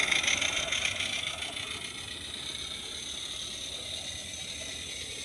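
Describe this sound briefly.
Small live-steam garden locomotive (a Roundhouse Sammy fitted with a chuffer) chuffing and hissing as it runs, with the rattle of its running gear.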